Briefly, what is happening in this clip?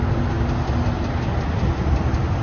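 Police cars and pickup trucks driving slowly past in a line: steady engine and tyre noise.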